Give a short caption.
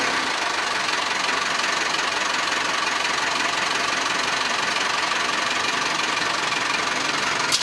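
A wheel loader's engine running steadily close by, with an even, constant sound.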